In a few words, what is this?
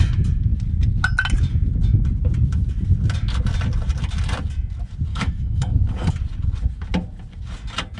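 ratchet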